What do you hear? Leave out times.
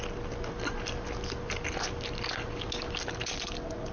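Close-miked slurping and chewing of saucy noodles.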